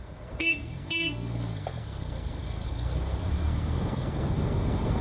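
Two short toots of a vehicle horn about half a second in, followed by the steady engine and road noise of a moving vehicle, heard from inside it and growing louder.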